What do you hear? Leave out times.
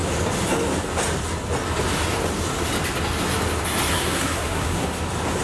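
Freight cars of a manifest train rolling past at steady speed: a continuous rumble of steel wheels on rail, with clickety-clack as the wheels cross rail joints.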